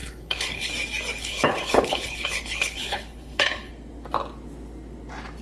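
A metal spoon clinking and knocking against a bowl while dressing ingredients are spooned in and stirred: a dense run of clinks for about three seconds, then a few separate light knocks.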